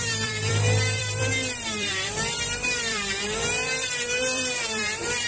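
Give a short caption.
Electric hand planer cutting a wooden board.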